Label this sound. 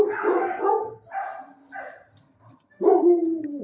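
dog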